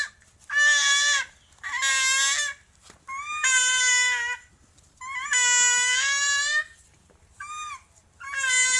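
An animal calling over and over: about seven drawn-out, high calls, some short and some more than a second long.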